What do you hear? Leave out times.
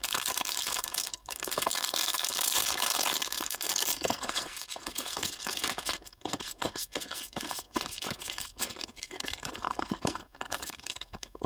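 Paper and cardboard being handled.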